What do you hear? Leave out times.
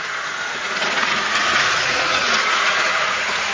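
Mantua Tyco HO-scale Santa Fe diesel model locomotive running along model railroad track, its motor and wheels making a steady mechanical whir.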